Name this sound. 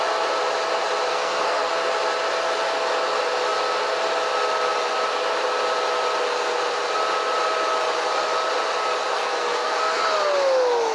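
angle grinder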